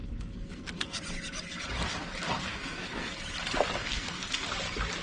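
Water splashing and trickling as a hooked largemouth bass is reeled in and thrashes at the surface, with many small crackling splashes and a faint steady hum underneath.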